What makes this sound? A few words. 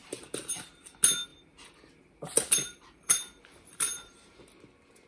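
call bell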